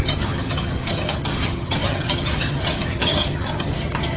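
Hand whisk beating cake batter in a mixing bowl: faint, quick, irregular strokes with light clicks of the whisk against the bowl.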